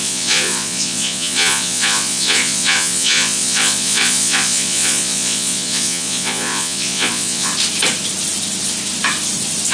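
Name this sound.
frying pan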